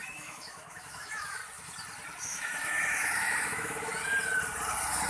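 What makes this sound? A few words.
motorcycle traffic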